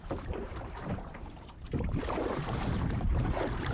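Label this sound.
canoe paddle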